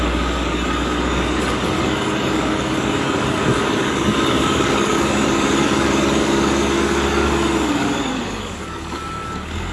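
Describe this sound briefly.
Caterpillar 434E backhoe loader's diesel engine working under load as it pushes dirt with the front bucket.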